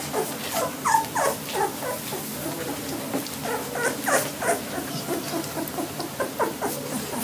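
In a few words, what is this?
puppy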